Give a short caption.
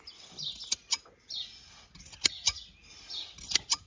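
Hand sheep shears snipping through a sheep's fleece in repeated sharp clicks, with small birds chirping throughout.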